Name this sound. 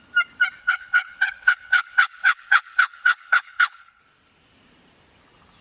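turkey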